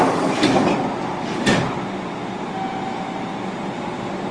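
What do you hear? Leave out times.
Passenger doors of a Fukuoka City Subway 1000N-series car sliding at a station stop, heard from inside the car.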